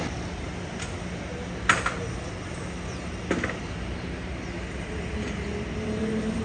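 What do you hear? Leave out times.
Airbus A320neo's Pratt & Whitney geared turbofan engines on landing approach and touchdown.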